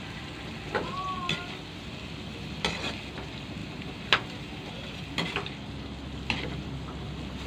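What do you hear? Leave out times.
Green papaya strips and pork stir-frying in a wok: a steady sizzle, broken by irregular clicks and scrapes of a utensil against the pan as the vegetables are stirred.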